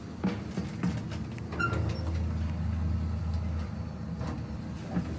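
Elevator car running: a steady low hum that swells for a couple of seconds mid-way, with a few sharp clicks and knocks.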